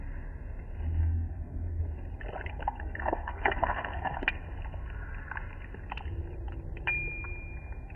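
Melted garlic butter poured from a small cup over diced chicken in a stainless steel bowl: a cluster of wet splashes and small clinks against the metal in the middle, over a low rumble.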